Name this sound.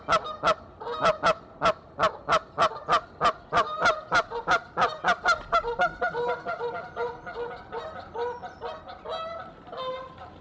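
goose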